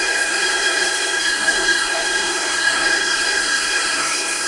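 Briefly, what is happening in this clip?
A 12 V linear actuator's electric motor and gearbox running with a steady high whine as it raises the hinged solar panel array.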